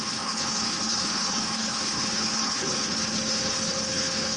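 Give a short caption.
Vermeer D80x100 horizontal directional drill running steadily under load, its engine and hydraulics giving a constant drone with a steady multi-note whine.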